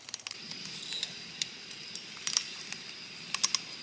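Campfire cooking: a steady sizzling hiss with scattered sharp pops and snaps.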